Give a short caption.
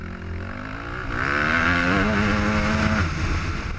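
Motocross bike engine revving hard and dropping back again and again as the rider accelerates, shifts and slows around a dirt track, heard from a helmet camera with wind rushing over the microphone.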